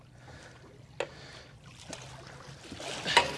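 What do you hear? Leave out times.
Water lapping against a small aluminium boat's hull, with a few sharp knocks and clatters in the boat.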